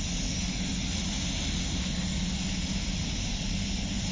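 Steady rushing air in a paint spray booth with a low hum, and the hiss of a gravity-feed spray gun's air cap as paint is sprayed onto a car panel.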